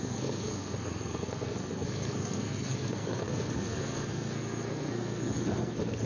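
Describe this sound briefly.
Motor scooter engine running steadily while riding, with wind rushing over the microphone.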